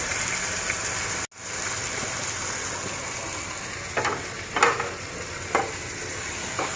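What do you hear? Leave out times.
Sliced pork, onion, garlic and green chili sizzling in a pan, with a spatula scraping and clacking against the pan as the food is stirred.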